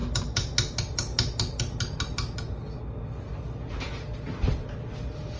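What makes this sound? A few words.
whisk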